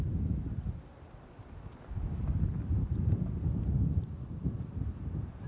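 Wind buffeting the camcorder's microphone on a moving motorcycle, a low rough rumble. It drops away for about a second shortly after the start, then comes back.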